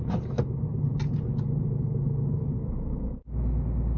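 Inside a heavy truck's cab: its diesel engine running as it drives, a steady low rumble with a few light clicks in the first second and a half. About three and a half seconds in the sound drops out for an instant and comes back as a deeper, steadier rumble.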